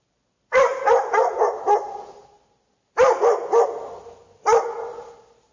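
A dog barking in three bouts: a quick run of about five barks, then two or three more, then a single bark, each bout trailing off in an echo.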